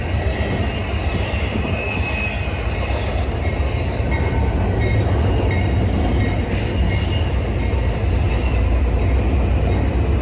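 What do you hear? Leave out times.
Double-stack container cars of a freight train rolling past: a steady heavy rumble with the steel wheels squealing on the rails.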